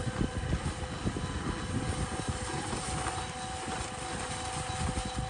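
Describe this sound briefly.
Portable cement mixer running with a steady motor hum, while wind buffets the microphone.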